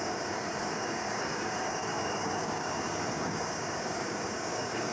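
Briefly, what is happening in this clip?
Steady background hiss and hum of room tone.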